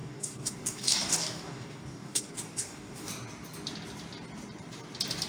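Scratchy rustling and light clicks in short irregular bursts as an English Angora rabbit shifts on a wire-mesh cage floor and a hand grips and strokes its long fur, over a low steady background hum.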